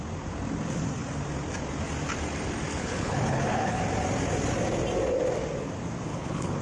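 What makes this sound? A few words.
traffic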